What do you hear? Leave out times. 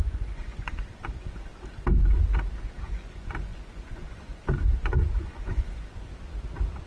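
Canoe paddling.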